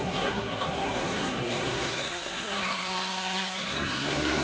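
Flat-track racing motorcycle engines running hard on the dirt oval, their pitch rising and falling as riders get on and off the throttle, with one engine's note dropping away about three seconds in.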